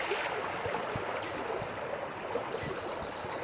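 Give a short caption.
Water running steadily, like a small stream.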